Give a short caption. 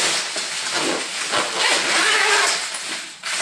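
Rustling and zip sounds from a textile motorcycle jacket being handled as its detachable thermal lining is pulled out.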